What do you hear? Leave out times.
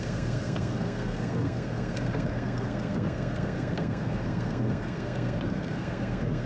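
Truck engines running steadily, a low hum, with rain falling and scattered faint ticks of drops.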